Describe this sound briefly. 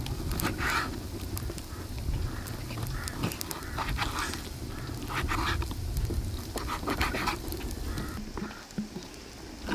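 Kitchen knife cutting raw liver on a wooden cutting board: irregular knocks and scrapes of the blade meeting the board, with a low rumble underneath at times.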